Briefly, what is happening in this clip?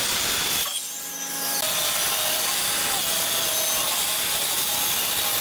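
Woodworking power machinery cutting wood.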